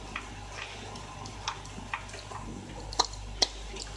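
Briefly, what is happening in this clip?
A Shiba Inu eating dry kibble from a floor bowl: irregular wet chewing crunches and clicks of mouth and kibble against the bowl.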